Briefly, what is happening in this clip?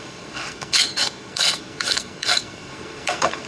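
Short scraping strokes of a file on the freshly lanced edge of a metal screen frame, taking off a sharp burr around the knife-latch slot.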